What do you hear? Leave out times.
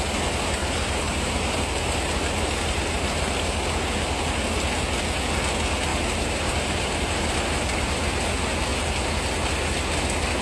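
Steady rushing noise of fast-flowing flood water.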